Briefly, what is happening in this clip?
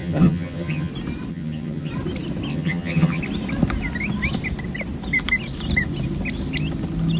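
Quail chicks peeping steadily with many short, high chirps, with a few sharp taps in between.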